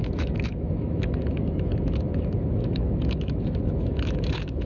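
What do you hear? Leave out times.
Plastic candy wrapper crinkling and crackling in short irregular bursts as it is opened and handled, over the steady engine noise of an airliner cabin.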